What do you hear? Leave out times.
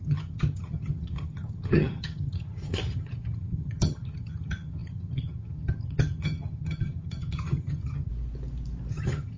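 Close-miked chewing and mouth smacking of a person eating fried chicken with her fingers: irregular wet clicks and smacks over a steady low hum.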